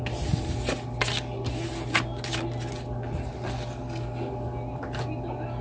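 A spread of oracle cards being gathered up off a wooden surface and handled, with scattered light clicks and slides over a steady low hum.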